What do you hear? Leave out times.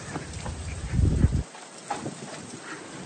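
Steady rain falling during a thunderstorm, with scattered small ticks.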